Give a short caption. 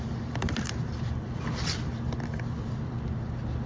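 Small metal parts of a hydraulic pump's intake filter assembly handled by hand.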